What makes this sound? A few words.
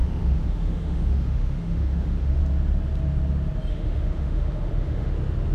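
vehicle engine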